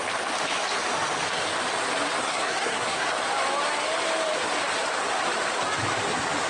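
Steady rush of flowing water, an even hiss that holds the same level throughout, with no distinct splashes or knocks.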